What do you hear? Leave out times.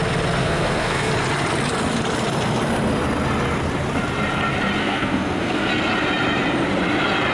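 English Electric Class 40 diesel locomotive 40106 working hard up a bank, approaching with a steady turbocharger whistle from its 16-cylinder engine.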